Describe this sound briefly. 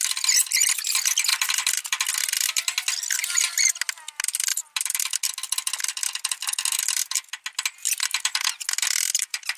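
Steel tie wire being twisted around rebar with a hand tool: a run of light metallic clicks, scrapes and rattles.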